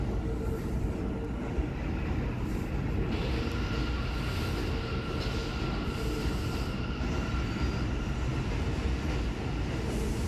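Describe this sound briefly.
New York City Subway R179 train rolling slowly past on elevated steel track: a steady rumble with a continuous high-pitched squeal.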